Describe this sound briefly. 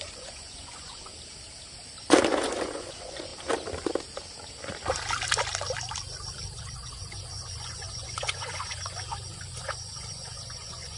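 Water trickling and splashing.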